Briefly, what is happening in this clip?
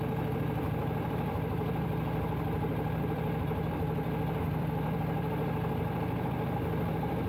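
1992 Harley-Davidson Heritage Softail Classic's 1340 cc Evolution V-twin running steadily while the bike is ridden at an even pace, with no change in revs.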